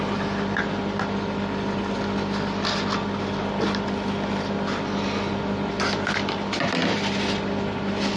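Scattered light clicks and rustles of a thin black plastic pot and scissors being handled, with a louder clatter about seven seconds in, over a steady low hum.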